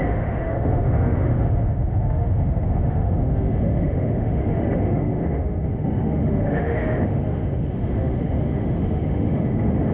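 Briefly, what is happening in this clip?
Loud, steady wind rush buffeting the camera's microphone during a tandem paraglider flight. Short high whistle-like tones come and go a few times.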